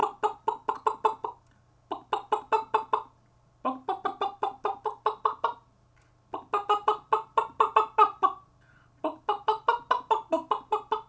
Sound effects > Animals
TOONAnml-Blue Snowball Microphone, CU Chicken, Comedic, Cluck, Human Imitation Nicholas Judy TDC
A comedic chicken cluck. Human imitation.
Blue-brand, Blue-Snowball, chicken, cluck, comedic, human, imitation